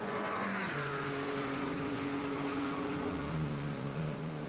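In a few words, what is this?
race car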